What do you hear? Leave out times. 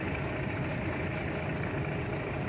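Steady engine drone.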